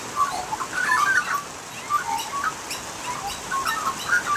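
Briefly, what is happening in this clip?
Australian magpies carolling and warbling in several short bursts of quick, gliding notes, with pauses between them, over a steady hiss of rain.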